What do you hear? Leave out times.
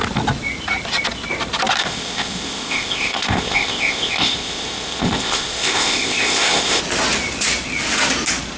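Scattered clicks and knocks of hard plastic parts being handled as a dust shroud fitted with a brush strip is mounted on a Festool Kapex miter saw.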